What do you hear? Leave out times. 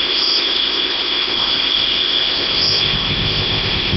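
Night chorus of crickets: a steady, high-pitched trill.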